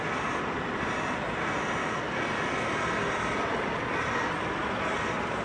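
Steady background din of a large, busy exhibition hall: an even rumble and hiss with no single sound standing out.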